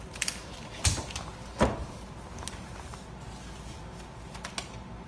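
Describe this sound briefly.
Beagle puppy ripping and mouthing gift-wrapping paper and tissue paper.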